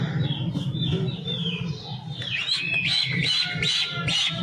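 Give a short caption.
Duckling peeping over and over.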